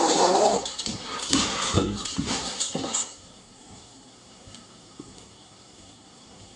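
A young German Shepherd making a string of short whining and grumbling noises that stop about three seconds in.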